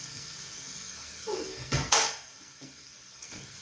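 Stir-fry sizzling steadily in a steel wok, broken by a single sharp bang about two seconds in, after which the sizzle is fainter.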